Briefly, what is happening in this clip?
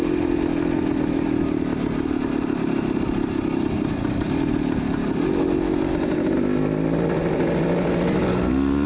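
1972 Yamaha RT2 360's single-cylinder two-stroke engine running under way.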